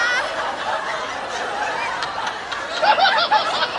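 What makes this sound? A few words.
laughter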